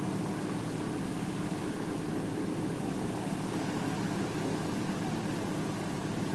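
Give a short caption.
Douglas DC-3 Dakota's Pratt & Whitney R-1830 twin-row radial engines running steadily at a ground run. The propellers turn at an even, unchanging engine speed.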